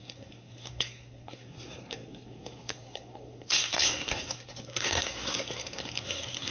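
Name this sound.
plastic bag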